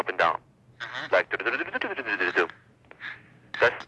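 Speech only: a voice talking over a telephone line, recorded on tape, in short phrases with brief pauses.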